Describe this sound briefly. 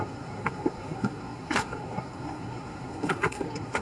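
Irregular small metallic clicks and taps of a screwdriver working small screws out of a metal enclosure, with knocks as the box is handled and turned on a wooden desk.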